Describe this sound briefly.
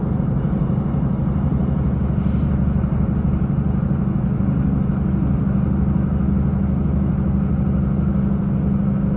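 Diesel train running along the line, a steady engine hum with rumbling running noise.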